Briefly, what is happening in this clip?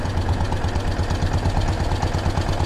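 Motorboat engine running steadily, a fast low throb.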